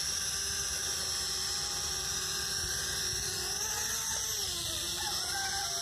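Small toy quadcopter drone's propellers whining steadily, the pitch rising and then falling a few seconds in.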